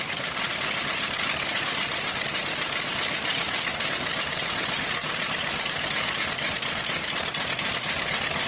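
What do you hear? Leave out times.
Focke-Wulf Fw 190's radial piston engine running steadily at idle shortly after start-up, with the propeller turning.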